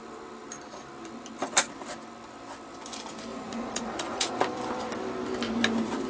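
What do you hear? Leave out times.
Wooden boards and small metal hardware being handled on a wooden workbench: scattered sharp clicks and knocks.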